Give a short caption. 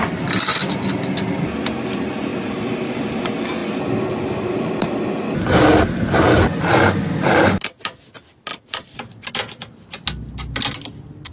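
Metallic clinks, taps and jangles of hand assembly work on a motorcycle: the links of a roller drive chain rattling as it is handled, and tools and parts clicking against metal.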